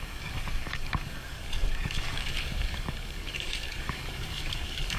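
A hooked bass thrashing and splashing at the water's surface as it is reeled in on a spinning reel, with a few sharp clicks about a second in, over a steady low rumble of wind on the microphone.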